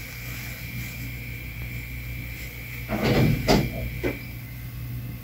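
Low room hum with a cluster of three soft knocks a little past halfway.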